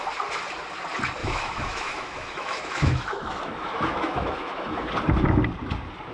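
Feet splashing through shallow water and a kayak being towed along inside a round culvert pipe, with a few heavy low thuds every second or two.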